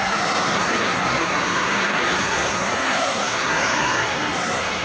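Nine-colour film printing press running, a steady, even machine noise with no change in pace.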